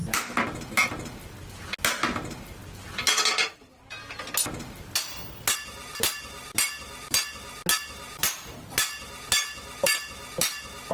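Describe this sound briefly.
Hand hammer striking a steel blank cut from a tractor disc plough on a post anvil.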